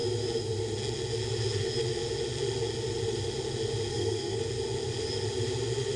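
DIY octocopter's eight electric motors and propellers running steadily in flight, heard from an action camera mounted on the craft itself: a steady multi-tone whir that holds its pitch throughout.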